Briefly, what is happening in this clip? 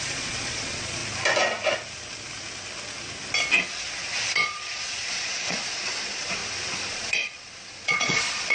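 Tomato-and-onion masala sizzling in a wide metal pot while a metal spatula stirs and scrapes it. Several sharp clinks ring out as the spatula strikes the pot.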